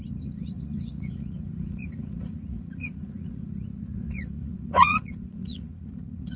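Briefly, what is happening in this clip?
Common myna nestlings begging while being fed.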